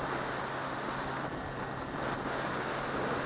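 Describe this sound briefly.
Airflow rushing over a camera mounted on a Seawind model seaplane in flight, with the plane's motor and propeller droning steadily underneath.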